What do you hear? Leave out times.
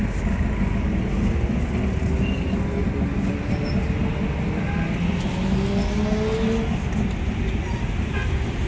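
Street traffic: a steady rumble of motor vehicles, with engines rising and falling in pitch as vehicles pass and rev.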